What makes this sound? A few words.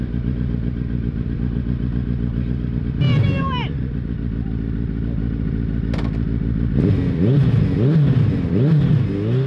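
motorcycle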